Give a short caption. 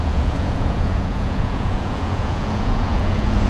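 Road traffic noise from passing cars.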